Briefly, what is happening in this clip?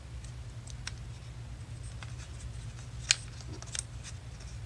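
Light clicks and taps of fingers handling a plastic watercolour travel palette and its paint pans. There are a few scattered sharp clicks.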